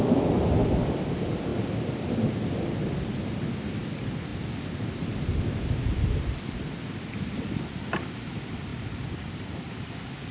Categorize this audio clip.
Sound effects > Natural elements and explosions